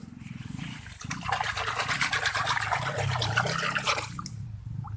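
Water and mud splashing and sloshing around a person's feet and legs as he moves in a flooded, muddy ditch beside a rice paddy. The splashing is busiest from about a second in until about four seconds in, then eases, over a steady low rumble.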